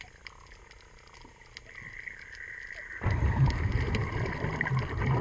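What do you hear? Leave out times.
A diver's breathing regulator underwater.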